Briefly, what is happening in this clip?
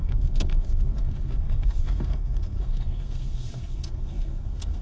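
Car being driven, heard inside the cabin.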